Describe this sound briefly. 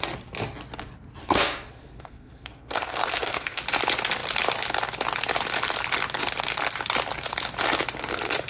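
Takeout food packaging being handled and crinkled: irregular rustling with two sharp snaps.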